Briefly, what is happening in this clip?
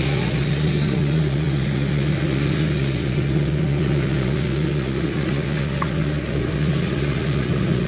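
An engine running steadily at an even pitch, a low drone that does not change.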